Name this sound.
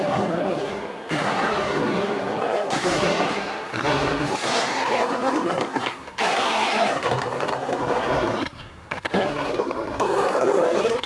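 skateboard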